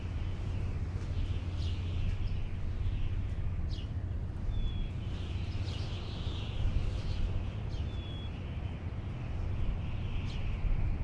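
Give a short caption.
A steady low engine drone like an aircraft in flight.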